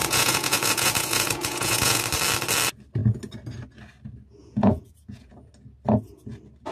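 MIG welder arc crackling for about three seconds while steel is welded onto the knife's tang end, then a short lull with two sharp knocks of the knife blade being handled on the steel-topped workbench, and the welding crackle starts again near the end.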